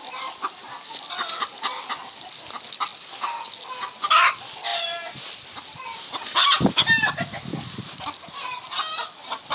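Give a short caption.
Chickens clucking on and off in many short calls.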